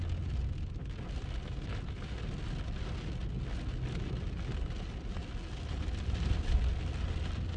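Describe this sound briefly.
Heavy rain pouring down onto hard surfaces in a thunderstorm, a steady loud downpour with low rumbling that swells and fades several times.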